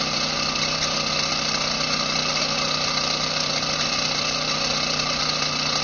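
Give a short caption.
Small brass model Stirling engine running fast, its pistons and crank linkage making a steady, rapid mechanical rattle.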